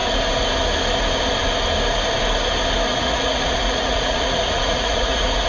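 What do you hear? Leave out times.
Jet engine and airflow noise heard inside an F-15E Strike Eagle's cockpit in flight.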